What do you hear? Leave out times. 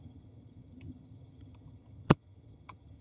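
Sharp clicks and light taps from handling the fan housing and its small parts with gloved hands.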